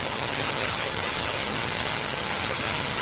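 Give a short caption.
Waterfall cascading over rock steps.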